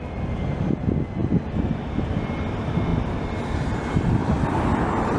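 Low-floor electric tram passing close on street track, a steady rumble of its wheels and running gear on the rails mixed with road traffic, growing a little louder and hissier from about three and a half seconds in.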